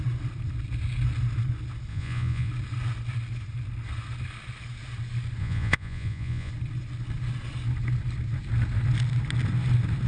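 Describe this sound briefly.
Skis sliding and carving on packed snow, a steady rushing hiss, with wind rumbling on the moving action camera's microphone.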